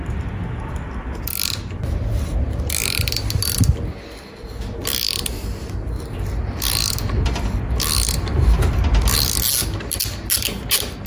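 A thread tap being turned by hand into the bolt hole of a starter motor's metal mounting flange, cutting M10 x 1.5 threads for a helicoil insert. Short scraping clicks come with each turn about every second, then a run of quick clicks near the end.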